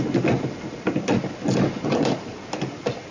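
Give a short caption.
Model railway wagons being handled on the track by hand: a long run of irregular plastic clicks, knocks and light rattles.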